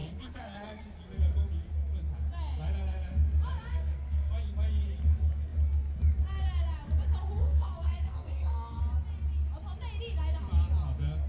Freedom Square, Taiwan - drums
Distant drums being rehearsal, Sony PCM D50 + Soundman OKM II
台北市 (Taipei City), 中華民國